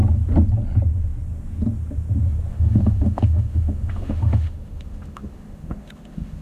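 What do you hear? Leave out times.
Kayak-mounted action camera picking up low rumbling and repeated knocks and clicks as its boom arm is handled and adjusted.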